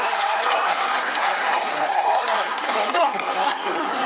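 Huge crowd of spectators shouting and cheering, many voices overlapping in a continuous din; a long held shout slides down and breaks off right at the start.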